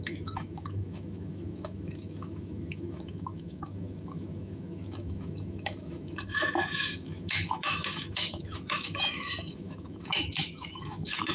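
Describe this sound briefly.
Close-up chewing and wet mouth sounds of someone eating a creamy fruit salad of cherries, kiwi and diced fruit.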